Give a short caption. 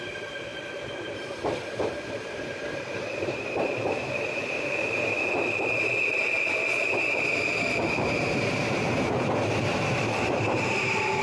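NS Sprinter electric multiple unit pulling out and accelerating: its traction motors give a high whine that builds, and the wheels clack over rail joints and points in quickening knocks.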